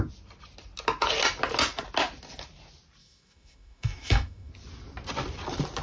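Clear acrylic stamp block being handled on a paper-covered work mat. There is a knock, then a quick run of sharp plastic clicks, a low thump about three and a half seconds in, and soft rubbing near the end.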